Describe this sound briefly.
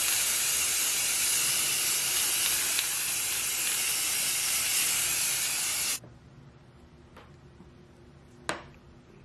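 Aerosol spray paint can hissing in repeated bursts.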